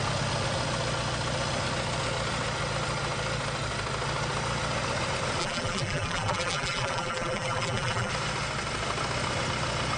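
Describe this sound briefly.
Saab 9-3's Ecopower turbocharged four-cylinder engine idling steadily, filmed for an engine problem.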